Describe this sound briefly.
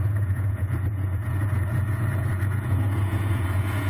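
Triumph Spitfire race car's four-cylinder engine heard from inside the open cockpit, running hard at racing revs.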